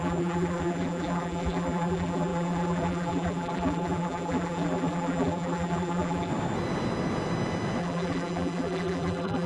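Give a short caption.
Electric motors and pumps of a fruit-processing line running together: a loud, steady hum and whir with several thin, steady whines on top.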